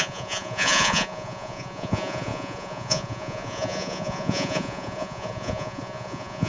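A steel rule clattering as it is set down on the milling machine's steel table, followed by a few lighter metal clicks and taps as a Morse taper drill is handled in the dividing head's holder. A steady low hum runs underneath.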